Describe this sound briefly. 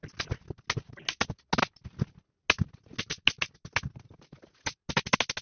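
Irregular sharp bangs and clatter from framing a 2x4 stud wall.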